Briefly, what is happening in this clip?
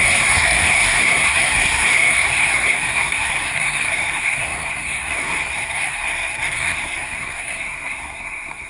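A Subaru driving at speed, heard from a camera mounted on the outside of the car: a steady rush of wind and tyre noise over the engine.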